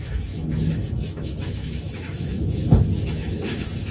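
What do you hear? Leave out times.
Charcoal stick scratching faintly across paper in short irregular strokes.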